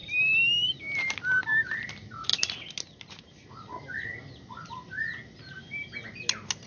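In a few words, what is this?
white-rumped shama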